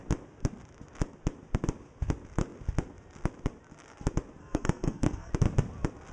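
Fireworks display: aerial shells bursting in an irregular series of sharp bangs, a few a second at first and coming thicker in the second half.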